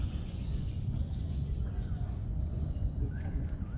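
Outdoor wetland ambience: a steady high insect drone, with a run of short high bird-like calls about twice a second starting about two seconds in and a few lower chirps near the end, over a low rumble.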